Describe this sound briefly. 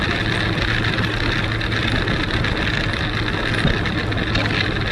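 Huanglong 600 motorcycle's inline-four engine running steadily while riding, with wind rushing over the microphone and a few short knocks.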